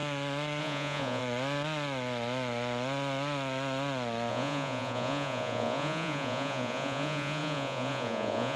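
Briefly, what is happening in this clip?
Two-stroke chainsaw cutting through ice, its engine note rising and falling continually as the chain works in the cut.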